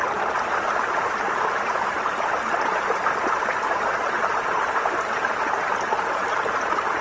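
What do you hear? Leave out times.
Shallow rocky stream flowing steadily over and between stones, an even, unbroken rush of water.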